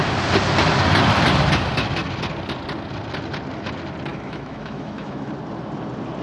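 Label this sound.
car engine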